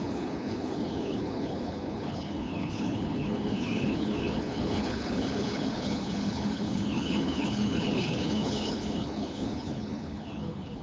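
Passenger coaches of a train rolling past on the rails: a steady rumble of wheels with a wavering, high-pitched wheel squeal over it.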